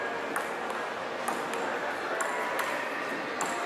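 Table tennis rally: the ball clicking sharply off the paddles and table, about one hit a second in an uneven rhythm, over the steady hubbub of a public space.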